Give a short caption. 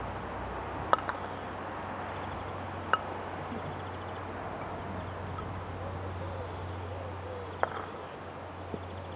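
Sharp clacks of a croquet mallet striking the ball, three of them.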